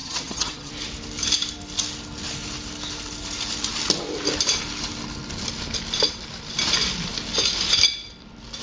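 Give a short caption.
Stainless steel tubes clinking and knocking against each other as they are handled, with plastic packaging rustling.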